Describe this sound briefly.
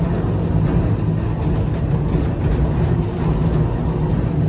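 Vintage A-type electric tram running, heard from inside the car: a steady, loud low rumble of wheels and motors.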